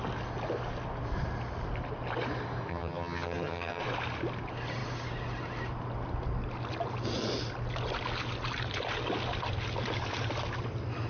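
A hooked sucker splashing at the surface as it is reeled in to the bank, in several short splashes over a steady low rumble.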